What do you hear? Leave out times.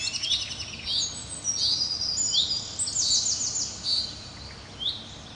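Small birds chirping and trilling in a busy chorus of short, quick calls.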